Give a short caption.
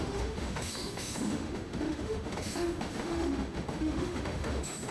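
Loaded grain train's cars rolling by, steel wheels clattering over the rail joints, with short high-pitched squeals from the wheels now and then.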